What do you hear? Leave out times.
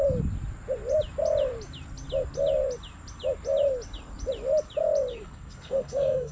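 Spotted dove cooing over and over in a steady series of low coos, the calling of a decoy set out to lure a wild dove.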